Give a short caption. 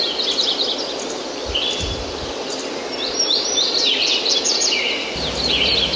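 Birdsong over a steady outdoor background hiss.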